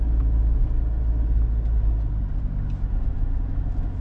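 Camper van engine and road noise heard from inside the cab while driving: a steady low rumble, with a few faint clicks.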